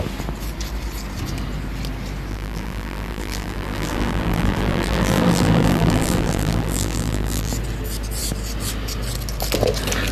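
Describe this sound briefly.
A cat moving about close to the phone: scratchy rustling and a few sharp clicks over a low steady hum.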